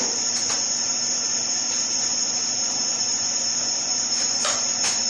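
Tormach PCNC 1100 CNC mill spindle running steadily at 2000 RPM: a constant high-pitched whine over a low hum, with a couple of light clicks near the end.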